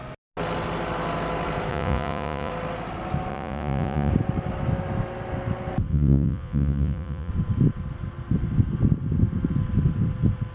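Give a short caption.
Farm tractor's diesel engine running steadily.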